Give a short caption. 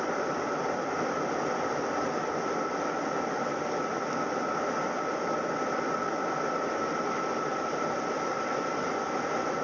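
Inside the cabin of a BMW E90 325i race car at full throttle: its straight-six engine running hard.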